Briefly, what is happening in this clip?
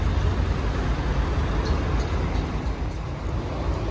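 Scania K400 bus's diesel engine running with a steady low rumble.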